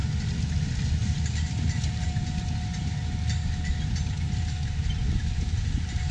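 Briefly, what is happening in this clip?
John Deere 7830 tractor's six-cylinder diesel engine running steadily under load as it pulls a corn planter.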